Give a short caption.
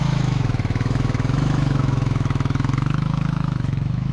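Vehicle engine running on a rough, rocky mountain track, its pitch rising and falling as the revs change over the uneven ground.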